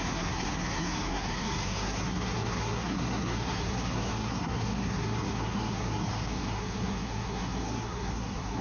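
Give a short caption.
Mahindra Yuvo 575 tractor's four-cylinder diesel engine running steadily under load while driving a rotary tiller through flooded paddy mud.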